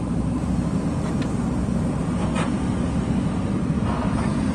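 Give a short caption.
JCB 3DX backhoe loader working its backhoe arm: the diesel engine runs steadily under load, with a thin hydraulic whine on top. Scattered clanks and scrapes come from the steel bucket digging into gravel.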